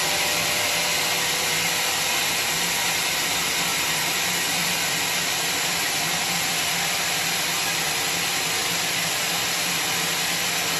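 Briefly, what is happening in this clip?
Homemade band sawmill running, its steel band blade sawing lengthwise through a coconut-palm log with a steady, hissing cut.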